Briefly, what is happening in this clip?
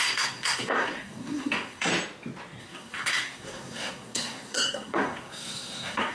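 Tableware clinking: tea glasses set down on saucers and cutlery knocking on plates, in many short, irregular clinks and knocks, a few with a brief ring.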